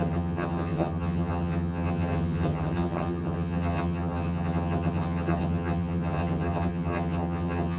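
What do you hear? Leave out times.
Midea front-loading washing machine tumbling a wet load during the wash: the drum motor runs with a steady hum while the clothes turn and flop in the drum.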